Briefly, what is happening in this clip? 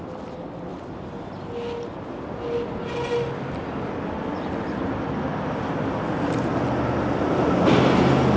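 Steady street traffic and wind noise heard while riding along a city street.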